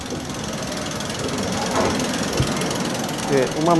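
Steady city background noise with a faint rattle in it, as of distant traffic heard from high above the streets; a man starts speaking near the end.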